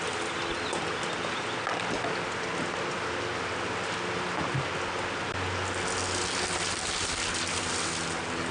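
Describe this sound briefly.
Lasko box fan running while soaked in soapy water.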